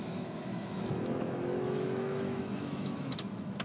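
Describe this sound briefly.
Car engine and road noise heard from inside the cabin of a moving car.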